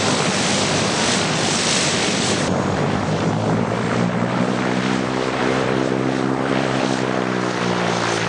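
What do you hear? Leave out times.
Single-engine floatplane's engine and propeller running on the water.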